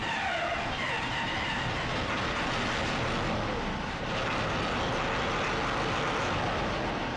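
Bizon combine harvester running, its diesel engine and machinery making a dense, steady mechanical clatter.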